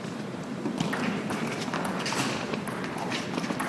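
Table tennis ball ticking off bats and table in a serve and rally, a sharp click about every half second, over the faint hum of a large hall.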